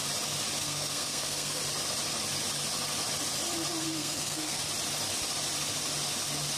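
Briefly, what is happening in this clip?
Multi-spindle yarn winding machine running steadily: an even, high whirring hiss over a constant low hum.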